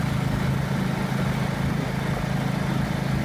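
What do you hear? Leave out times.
Motorcycle engine running at a steady pitch while riding.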